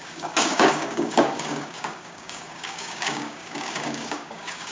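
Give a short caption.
Empty plastic gallon jug being pushed, mouthed and batted across a hard floor by a puppy: irregular knocks, taps and scrapes of plastic.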